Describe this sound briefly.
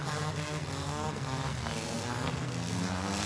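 Engines of several wrecked compact demolition-derby cars revving up and down hard, their pitches overlapping and rising and falling again and again.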